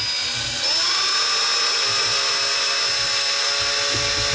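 Cordless screwdriver's electric motor whining as it spins a whisk attachment in a bowl of water to dissolve jelly powder. About a second in it speeds up, the whine rising in pitch and getting louder, then holds steady, with a few low knocks near the end.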